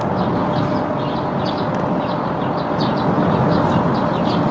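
A bird chirping repeatedly, a few short high chirps a second, over steady background noise.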